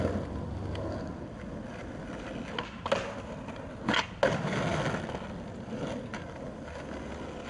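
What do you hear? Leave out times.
Skateboard tricks on concrete.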